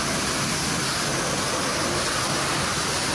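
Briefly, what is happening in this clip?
High-pressure wash wand spraying water onto a car, a steady hiss of the jet and spatter on the bodywork.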